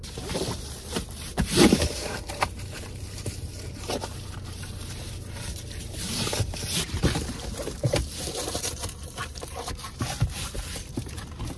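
Reflective foil window covers being pushed and fitted into a car's windows: irregular scraping and crinkling with sharp knocks against the glass and trim, over a steady low hum.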